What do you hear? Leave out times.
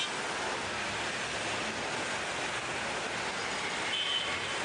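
Busy city street traffic noise as a two-car electric tram passes close by.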